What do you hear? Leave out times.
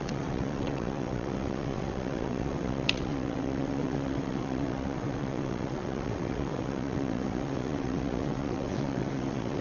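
Steady low drone of a car ferry's engines inside the passenger deck.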